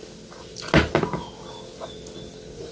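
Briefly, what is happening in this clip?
Close-up chewing of crisp unripe green mango: a few scattered sharp crunches and mouth clicks.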